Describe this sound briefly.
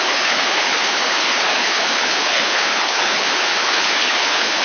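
Small waterfall pouring in two falls off a flat rock ledge into a rocky stream: a steady, unbroken rush of falling and splashing water.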